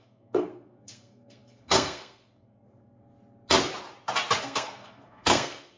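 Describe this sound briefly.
A CO2-powered First Strike FSC .68-calibre pistol in a carbine conversion, fed by two 12-gram CO2 cartridges at its maximum velocity setting, fires a magazine of rounds in a string of sharp pops.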